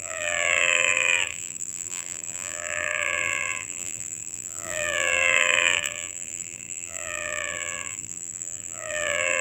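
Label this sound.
animal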